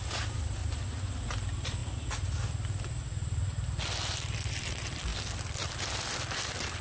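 Dry leaf litter crackling and crunching in a run of sharp clicks, the loudest crack near the end, over a steady low rumble.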